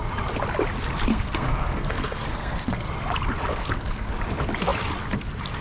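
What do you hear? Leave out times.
Water splashing and lapping against a Field & Stream Eagle Talon 12 kayak on the lake, with scattered small splashes and knocks.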